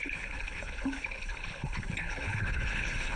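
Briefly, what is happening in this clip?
Muffled underwater sound of a swimming pool heard from a submerged camera.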